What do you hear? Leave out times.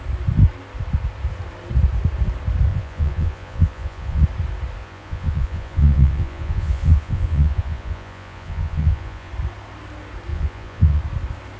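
Black marker strokes coloring in on a paper sheet held on a drawing board. The scrubbing and tapping come through as irregular dull thuds and rubs, with a few short pauses.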